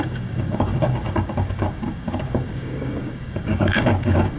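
Pencil scratching on paper in many short, irregular strokes, shading bark texture, with a slightly louder run of strokes near the end.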